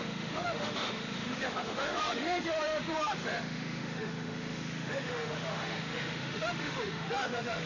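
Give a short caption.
Many voices of the recovery crew overlapping in a jumble of talk and calls, over a steady low engine hum.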